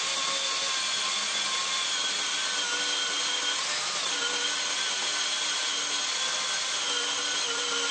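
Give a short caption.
Dnipro-M DSE-24DS corded electric chainsaw with a 40 cm bar running under load as it rips lengthwise through a walnut log in a frame sawmill.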